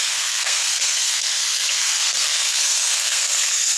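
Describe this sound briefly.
Tomatoes frying in hot oil with sautéed garlic and onion, a steady sizzle. A utensil clicks against the pan now and then as the mixture is stirred.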